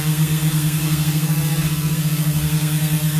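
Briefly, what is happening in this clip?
Turnigy Multistar 4822-690Kv brushless motors and propellers of a Tarot Iron Man 650 multirotor in flight, heard from on board: a loud, steady buzzing hum.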